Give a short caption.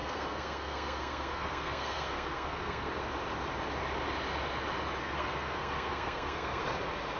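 Jet airliner engines running, a steady loud noise spread across low and high pitches.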